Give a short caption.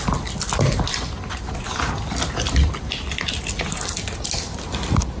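Small poodle-type dogs eating from ceramic bowls: scattered chewing and crunching with small clicks against the bowls.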